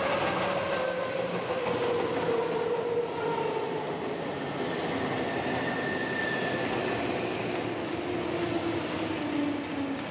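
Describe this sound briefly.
Nankai Southern limited express electric train slowing into a station to stop.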